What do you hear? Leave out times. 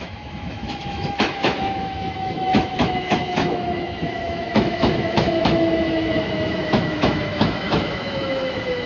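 Passenger train passing through at speed.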